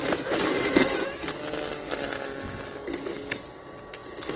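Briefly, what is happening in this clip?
LandXcape LX790 robotic lawn mower running through tall wet weeds: a steady motor hum that wavers in pitch as the load changes.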